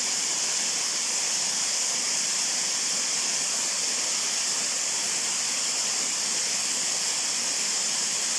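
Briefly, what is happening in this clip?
Waterfall rushing steadily down a rock face, an even, unbroken hiss of falling water.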